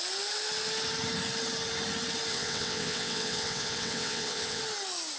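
Electric drill with a diamond-coated tube bit grinding into glass: the motor whines up to speed right at the start, runs steady under load with a grinding hiss, and winds down with a falling whine near the end.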